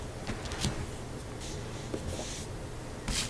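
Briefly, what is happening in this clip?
A metal pipe-tobacco tin being opened and handled.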